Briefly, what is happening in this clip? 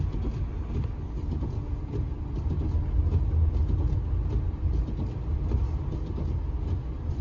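Inside-the-cab sound of a vehicle driving on a snow-covered road.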